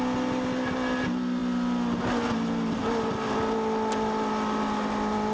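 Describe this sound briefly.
Legends race car's Yamaha motorcycle engine heard from inside the cockpit at racing speed.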